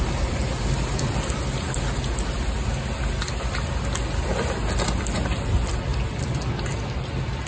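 A cat eating wet food from a plate, with many small irregular chewing and licking clicks over a low, steady rumble.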